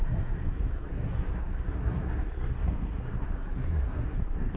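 Steady, deep rumble of wind and road noise from a 2014 Kawasaki Versys 1000 motorcycle under way, with wind buffeting the rider's camera microphone.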